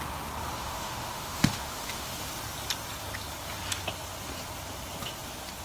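Food grilling over charcoal: a faint steady sizzle with scattered light clicks and ticks.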